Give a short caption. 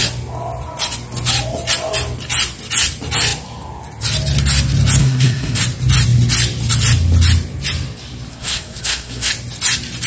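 A peeled carrot being shredded on a handheld julienne grater.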